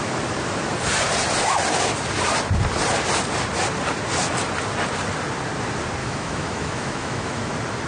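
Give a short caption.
Steady hiss of rain.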